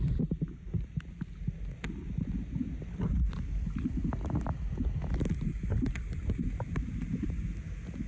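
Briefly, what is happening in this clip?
Muffled underwater sound of a microphone held under the sea: a low rumbling wash of moving water with scattered clicks and crackles.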